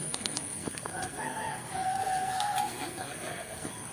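A rooster crowing once, starting about a second in: a call of about two seconds that ends on a long held note.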